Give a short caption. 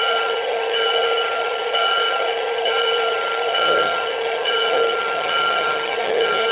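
O-gauge model freight train rolling past on three-rail track.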